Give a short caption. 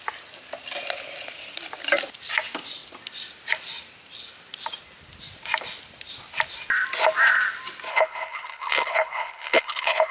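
A large knife chopping and splitting sticks of firewood into kindling.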